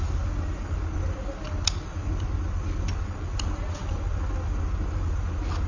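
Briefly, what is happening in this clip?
Scattered sharp metal clicks and clinks of a spanner and screwdriver working on the bolts and axle of a metal differential teaching model.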